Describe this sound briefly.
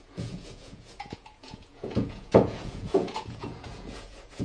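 Paintbrush strokes brushing varnish onto wooden slats: bristles rubbing and swishing over the wood in irregular strokes, with an occasional sharper knock.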